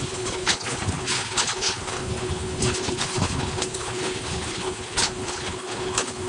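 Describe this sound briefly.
Tuna slapping and flapping on a boat deck as they are landed on poles.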